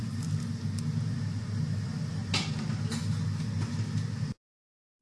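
A pot of broth at a rolling boil on the stove, a steady low rumble with a faint hiss above it and one brief sharp sound about two and a half seconds in. The sound cuts out completely for about half a second near the end.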